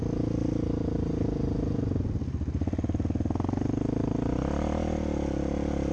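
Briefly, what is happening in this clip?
Quad (ATV) engine idling steadily.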